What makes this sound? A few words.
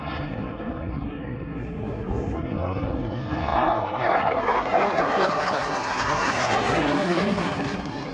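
jet aircraft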